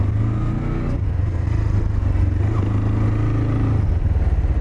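The Regulmoto T-Leopard 300's single-cylinder 174MN 300 cc engine running as the motorcycle is ridden, its pitch rising and falling with the throttle. The engine note drops about four seconds in.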